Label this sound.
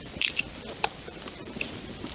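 pellet magazine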